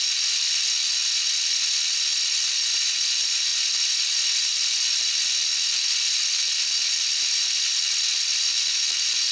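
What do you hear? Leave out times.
Milling machine running steadily with a high-pitched whine while a snapped exhaust manifold bolt is machined down to a flat surface.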